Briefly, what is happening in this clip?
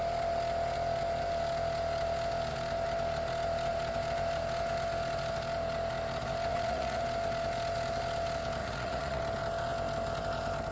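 Motorboat engine running steadily and loudly: a constant high whine over a low rumble.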